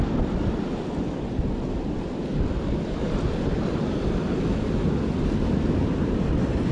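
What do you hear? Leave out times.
Wind buffeting the microphone over sea waves washing against rocks, a steady rushing noise.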